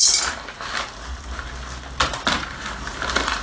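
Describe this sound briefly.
Small drainage stones poured through a makeshift bag funnel into a large 15 litre glass bottle, rattling and clinking against the glass in repeated bursts, with longer stretches of rushing noise as the stones slide down.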